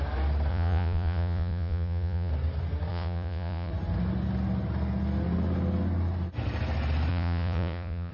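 Off-road rock crawler's engine running hard and revving in steps as it works over rocks, with voices faintly behind it.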